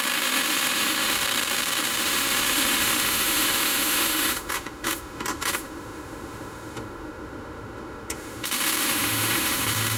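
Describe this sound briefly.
Electric arc welder crackling as it welds a steel grate frame.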